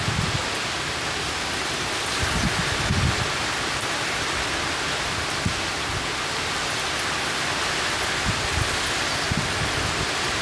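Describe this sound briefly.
Steady hiss of rain falling.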